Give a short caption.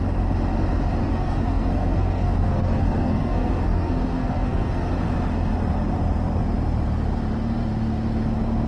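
BMW R1200 GS Adventure's boxer-twin engine running at a steady cruise, under continuous low wind and road rumble.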